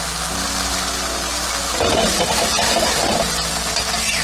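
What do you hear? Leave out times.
Canadian bacon slices sizzling in a stainless steel skillet.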